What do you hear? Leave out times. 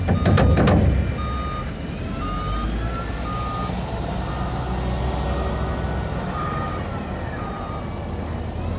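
Wheel loader's diesel engine running as a bucketful of mulch drops into a dump trailer.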